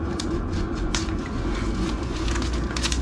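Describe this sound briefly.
Handheld electric saw running steadily as it cuts through 1-inch EVA foam floor tiles, with a rapid crackling from the blade in the foam and a few sharper cracks.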